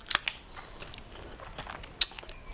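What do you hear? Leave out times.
Close-miked eating: a mouthful of rice with crisp fried strands being chewed and crunched, with many sharp wet mouth clicks and smacks.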